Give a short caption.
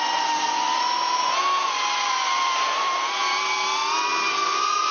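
Holybro Kopis Mini FPV quadcopter's brushless motors and propellers whining, the pitch rising and falling continuously with throttle.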